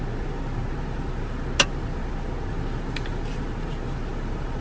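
Steady low hum inside a car's cabin, the engine idling with the air conditioning running. One sharp click a little under two seconds in, and a couple of faint ticks about a second later.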